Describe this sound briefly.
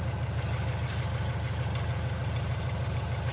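Yanmar 4CHK four-cylinder marine diesel engine running steadily at an even speed during a test run, with no revving.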